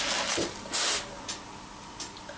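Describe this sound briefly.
Soft rustling and crinkling of a crumpled paper towel handled in gloved hands, in a few brief bursts.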